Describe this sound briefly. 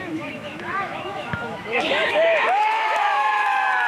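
Spectators and players cheering and shouting for a goal.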